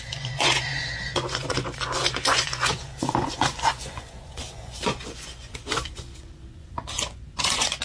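Packaging rustling and crinkling, with scattered light clicks and knocks as items are picked up and set down on a desk.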